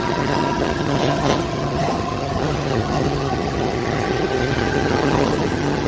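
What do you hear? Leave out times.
Mumbai suburban electric local train running, heard from inside a coach.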